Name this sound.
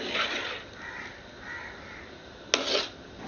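ladle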